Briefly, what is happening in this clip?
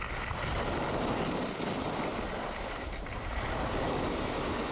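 Skis scraping and carving over chopped-up piste snow under heavy wind rush on the microphone.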